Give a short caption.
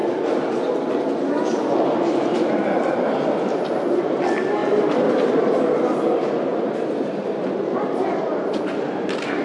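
Indistinct chatter of several people talking over one another, a steady murmur with no single voice standing out, in an underground hall cut into rock.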